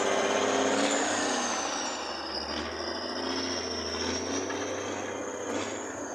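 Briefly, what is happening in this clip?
Loaded White log truck pulling away along a muddy dirt road, its engine and tyres fading as it goes. A high whine that wavers in pitch rides over it.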